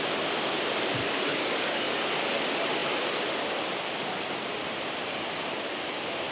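Rushing water of a river, a steady, even roar with no let-up, easing off slightly about halfway through.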